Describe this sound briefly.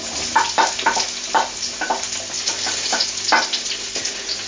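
Chopped onion and green pepper sizzling in hot oil in a frying pan as they are sautéed, with a steady hiss broken by many irregular crackles and clicks as a wooden spatula stirs them.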